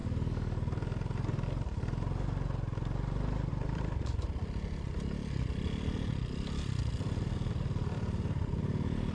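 A small vehicle engine running steadily, its pitch rising and falling a few times in the second half.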